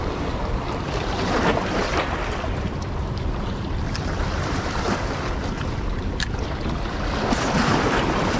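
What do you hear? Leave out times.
Rushing water from the dam's outflow current, with wind buffeting the microphone.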